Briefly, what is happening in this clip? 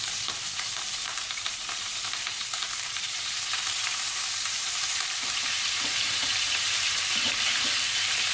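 Minced garlic sizzling in oil in a nonstick frying pan while a spatula stirs and scrapes, with scattered short knocks against the pan.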